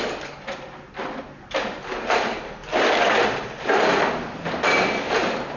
Getränkekisten in der Platzgasse - handling with drinking boxes
a delivery service delivering drinks to a restaurant